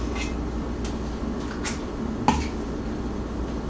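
Metal cookie scoop tapping and scraping against the inside of a steel pot of cookie batter: a handful of scattered light clicks, the sharpest about two and a half seconds in, over a steady low hum.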